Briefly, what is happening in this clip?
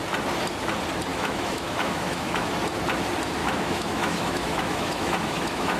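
Reel-to-pack converter, a web-fed continuous stationery printing press, running at speed: a steady, dense mechanical clatter full of rapid fine ticking.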